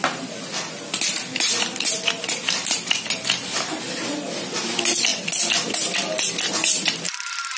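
Small finger-pump spray bottle being pumped in quick succession, each stroke a short click and spritz of liquid onto a plastic cutting board. The sprays come in two runs, about five a second.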